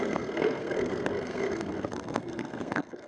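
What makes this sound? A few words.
bicycle riding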